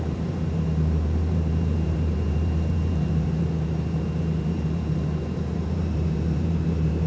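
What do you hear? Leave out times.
American Eagle turboprop airliner's engines and propellers droning steadily, heavy and low with faint steady whines above, the level dipping slightly a few times.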